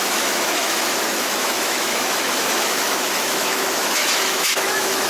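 Steady, loud din of a crab processing plant's machinery running, with a steady hum tone joining about two-thirds of the way through.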